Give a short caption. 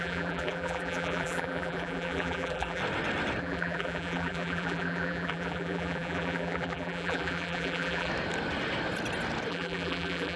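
Steady wind rush on the microphone and road noise from a road bike riding at speed on a paved path.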